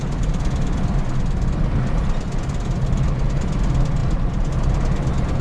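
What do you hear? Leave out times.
Steady low drone of a Volvo B11R coach running at highway speed, heard from the driver's cabin: its diesel engine and tyre noise.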